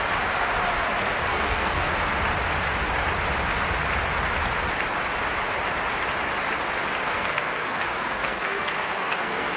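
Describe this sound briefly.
Concert hall audience applauding steadily.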